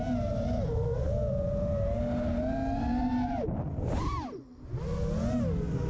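FPV freestyle quadcopter's brushless motors and propellers whining, the pitch rising and falling with the throttle; the sound cuts out briefly about four and a half seconds in as the throttle is chopped, then picks up again.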